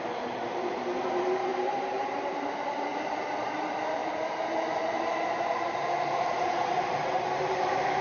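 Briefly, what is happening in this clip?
Keiyo Line electric commuter train pulling out of the station, its traction motor whine climbing steadily in pitch as it accelerates, with rolling noise growing louder.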